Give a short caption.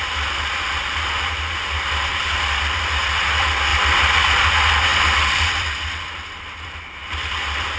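Heavy wind noise on the microphone of a Honda CBR250R motorcycle riding at road speed.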